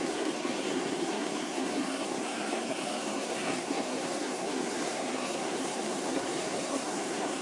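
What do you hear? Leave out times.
Steady, even rushing outdoor background noise, with faint high wavering sounds here and there.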